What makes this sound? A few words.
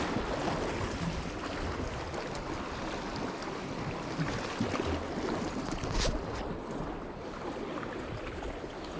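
sea waves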